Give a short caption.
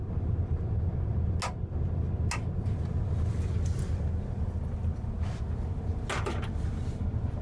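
Steady low hum of a coach's idling engine heard from inside the cabin.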